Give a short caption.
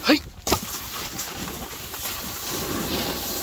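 Wind buffeting the microphone over the steady low rumble of a snowboard sliding down a snowy slope.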